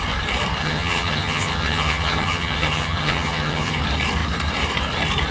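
Hand-cranked coffee grinder being turned steadily, grinding coffee beans with a continuous gritty, ratcheting crunch.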